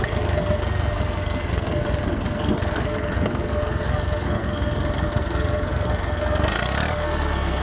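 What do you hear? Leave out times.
Ursus C-355 tractor's diesel engine running steadily through a stainless-steel Suprowski exhaust muffler on a vertical stack, while the tractor drives along.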